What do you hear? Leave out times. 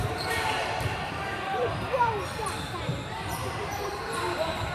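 A basketball bouncing on a hardwood gym floor in repeated scattered strikes, with indistinct voices, all echoing in a large gym.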